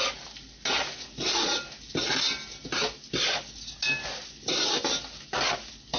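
Slotted metal spoon stirring and scraping rice around a metal pot, in irregular strokes about twice a second, with a few sharp clinks of the spoon against the pot, one about three and a half seconds in ringing briefly.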